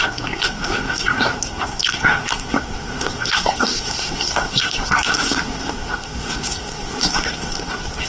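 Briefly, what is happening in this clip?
Close-miked eating of spicy cold noodles (bibim-myeon) with Korean raw beef.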